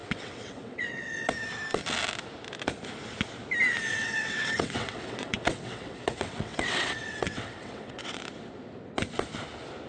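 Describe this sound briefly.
Aerial fireworks going off, with many sharp bangs and crackles.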